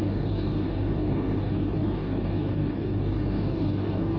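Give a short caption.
Coin-operated coffee vending machine brewing a cup of black coffee. It starts with a steady mechanical hum.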